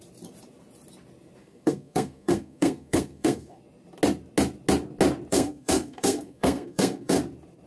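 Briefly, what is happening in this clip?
Small glass nails being tapped into plywood with a pair of pliers used as a hammer. A run of about six sharp strikes, a short pause.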